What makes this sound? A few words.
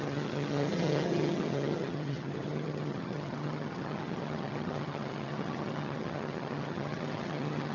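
traffic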